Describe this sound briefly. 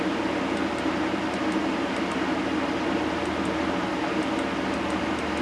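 Steady mechanical whir and hum of a running fan unit.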